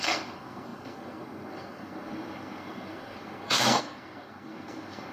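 Plastic toy pistol: two quick clicks at the start as it is handled and readied, then one sharp shot nearly four seconds in, the loudest sound.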